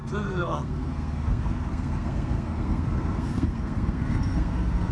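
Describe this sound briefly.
Cabin noise of a Ford Transit van driving at highway speed: a steady engine drone under constant tyre and road noise.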